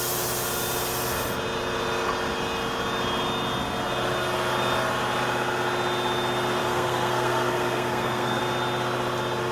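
The 1993 Wirtgen 1000VC milling machine's diesel engine idling steadily. A hiss over it cuts off suddenly about one and a half seconds in.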